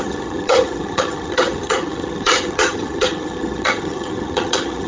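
A spoon knocking and scraping inside a blender jar as banana puree is scraped out into a bowl: about a dozen sharp taps at uneven intervals, roughly two a second.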